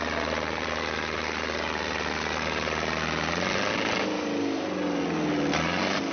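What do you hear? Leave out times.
Ace tractor's diesel engine running hard under heavy load, dragging two disc harrows, with a steady even drone.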